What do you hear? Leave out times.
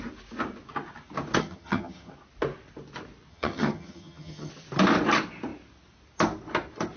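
Ratchet tie-down straps being handled and fastened around a plastic water tank in an empty cargo van: irregular metal clanks, clicks and knocks.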